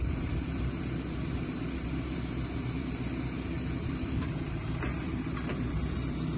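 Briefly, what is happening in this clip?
A JCB 3CX Compact backhoe loader's diesel engine running steadily while the machine is worked.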